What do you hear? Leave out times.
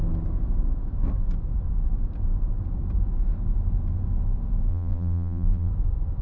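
In-cabin sound of a BMW 530d E39's 3.0-litre straight-six turbodiesel driving along, with a steady low road and tyre rumble.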